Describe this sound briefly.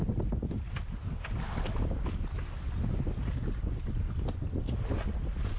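Steady wind rumbling on the microphone, with sea water lapping against the hull of a small wooden boat.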